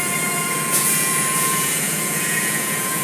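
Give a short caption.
Automatic car wash machinery and spinning cloth brushes working over the car, heard from inside the cabin: a steady rumble under a constant high tone.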